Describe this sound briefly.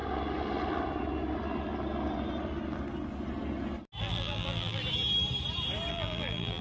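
Helicopter flying low overhead.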